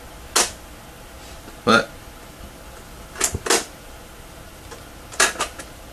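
Sharp clicks from the keys and controls of a Crosley CT200 portable cassette player being worked by hand: about half a dozen separate clicks, two close together near the middle and a quick pair near the end.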